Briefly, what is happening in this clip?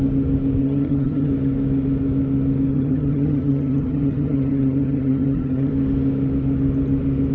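A steady, low mechanical drone that holds one pitch without rising or falling.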